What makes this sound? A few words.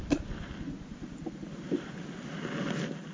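wind noise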